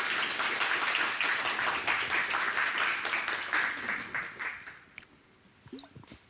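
Audience applauding, a dense patter of many hands clapping that tapers off and dies away about four and a half seconds in.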